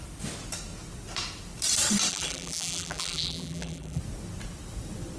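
Plastic hull halves of a 1:700 Revell Bismarck model kit clicking and knocking against each other as they are test-fitted by hand: a few small sharp clicks and taps, the loudest about two to three seconds in.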